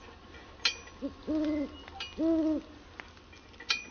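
An owl hooting twice, two short even hoots about a second apart, with sharp clicks just before and just after.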